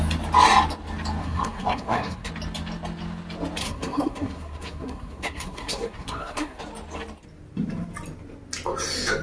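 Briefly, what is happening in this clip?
Close-up eating sounds of chow mein noodles being chewed and pushed into the mouth by hand.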